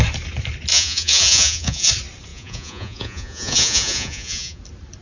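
Metal ball chain clinking and rattling against a tabletop as it is handled and laid out, in a few brief, soft bursts over the first four seconds.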